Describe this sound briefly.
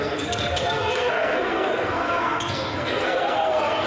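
Court sound in a basketball gym with no crowd noise: a basketball being dribbled on the hardwood, with players' voices calling out on the court.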